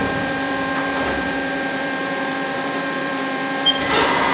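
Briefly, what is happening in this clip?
Haas SL-30T CNC lathe running under power: a steady hum with several fixed tones from its pumps and fans.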